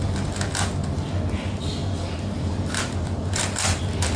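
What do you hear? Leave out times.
A plastic 3x3 speed cube being turned by hand, its layers clicking in quick, irregular runs.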